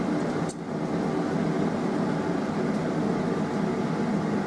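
Steady rushing noise, like a fan or air blower running, with a short dip a little under a second in.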